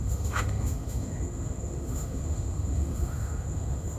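Steady high-pitched trill of night insects over a low rumble, with one short click about half a second in.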